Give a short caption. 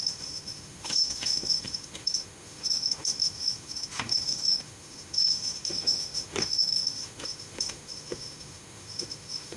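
Chihuahua puppy jumping and tugging at a rope toy: a small bell on her collar jingles in irregular bursts, with light clicks of claws on a tile floor.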